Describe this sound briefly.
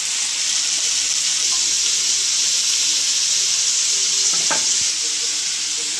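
Oil sizzling in a frying pan as sliced bitter gourd is sautéed with onions and tomatoes.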